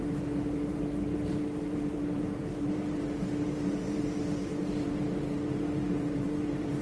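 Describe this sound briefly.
Spray booth ventilation fan running: a steady, constant hum with a low, unchanging pitch over an even rushing hiss.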